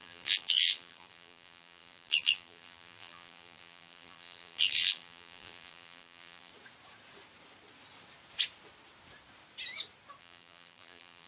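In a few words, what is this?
bulbul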